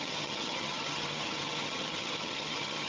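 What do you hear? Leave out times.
Sawmill band saw ripping lengthwise through a waru log, with no break: a steady hiss of the cut over the even running tones of the saw's motor and wheels.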